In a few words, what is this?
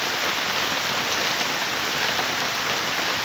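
rain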